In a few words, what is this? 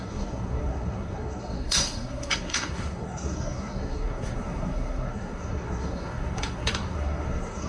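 rifle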